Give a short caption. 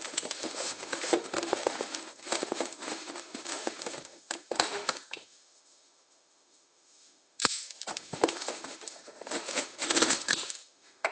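Cardboard shipping box being torn open by hand: flaps ripping, scraping and crinkling.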